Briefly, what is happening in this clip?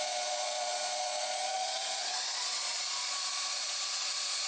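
Walita Jubileu electric stand mixer: a few clicks.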